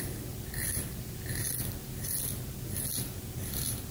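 A Haddon Brand full hollow ground straight razor cutting neck stubble through lather: six short, faint scratching strokes, about one every 0.7 seconds.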